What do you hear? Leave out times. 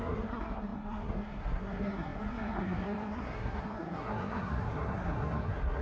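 Car engine running hard at a steady high pitch.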